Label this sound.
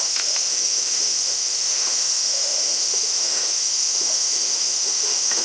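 taps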